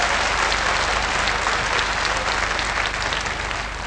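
Audience applause, a dense patter of many hands, fading away toward the end.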